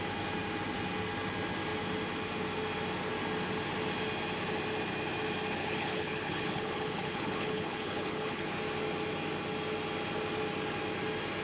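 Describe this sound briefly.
A fire engine's motor running steadily at raised revs to drive its pump, a continuous drone with several held tones.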